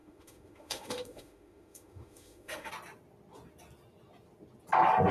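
Scattered small knocks and rustles of a classroom at work, with one brief louder sound about four and a half seconds in.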